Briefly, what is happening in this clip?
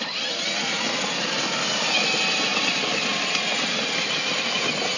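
Battery-powered children's ride-on car driving, its electric drive motors and plastic gearbox whirring steadily.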